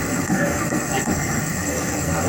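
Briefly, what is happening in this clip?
Bread gulab jamun balls deep-frying in oil on a low flame.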